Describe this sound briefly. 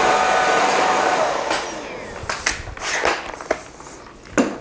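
Whall cordless stick vacuum's brushless motor running with a steady whine.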